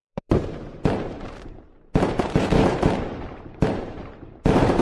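Fireworks going off: about five loud bangs in a row, each trailing off in crackling, the first coming about half a second in.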